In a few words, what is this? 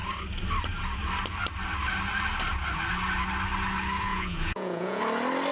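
drift car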